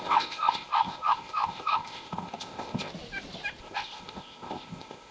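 Domestic fowl calling: a run of six short, evenly spaced calls about three a second, then a few fainter, higher chirps a little later.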